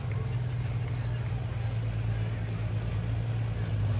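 Diesel pulling truck's engine running steadily at low speed, a continuous low drone, as it sits at the line before launching down the track.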